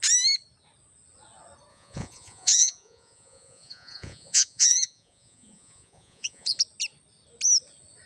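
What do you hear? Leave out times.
A sogon, the brown-throated sunbird, singing bunches of sharp, high, quick "cuit cuit" chirps and short sweeping notes, with brief pauses between the bunches.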